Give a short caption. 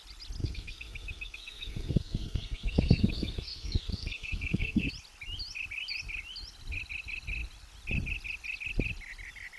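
Several songbirds singing in a dawn chorus, with repeated chirped and trilled phrases throughout.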